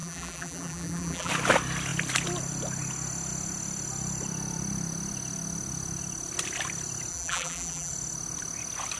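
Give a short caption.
Sloshing and splashing in shallow muddy water as woven bamboo fish traps are handled and lifted out dripping, with scattered sharp splashes and knocks.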